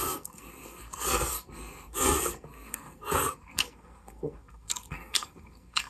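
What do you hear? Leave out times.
Close-up eating sounds from cup udon noodles: faint mouth clicks and chewing.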